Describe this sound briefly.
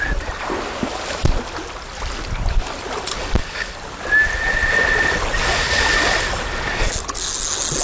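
Shallow trout stream running over stones.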